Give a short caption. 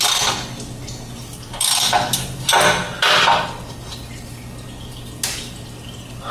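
Hand wrench and sockets working the rusted 13 mm nuts off the exhaust mid-section studs under a car: irregular sharp metal clinks and taps. The nuts are starting to come loose rather than snapping the studs. A steady low hum runs underneath.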